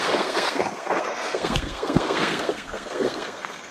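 River water splashing and sloshing, with a few low knocks mixed in, fading away near the end.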